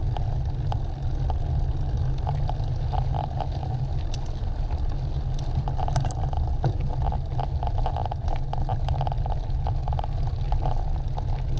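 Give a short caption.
Heavy wind rumble on the microphone of a moving camera, over a steady stream of small rattles and clicks.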